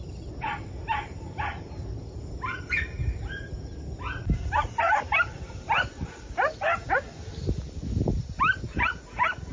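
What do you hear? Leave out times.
Hunting dogs barking and yelping in quick strings of short, high calls.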